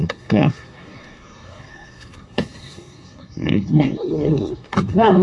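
A dog making short vocal sounds: a couple of brief ones at the start, then two longer pitched ones with falling pitch a few seconds in, after a quiet stretch.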